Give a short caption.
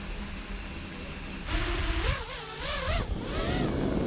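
Onboard audio of a 5-inch FPV racing quadcopter with brushless motors and three-blade props, heard from a camera mounted on the quad. The motors spin at idle with a steady high whine.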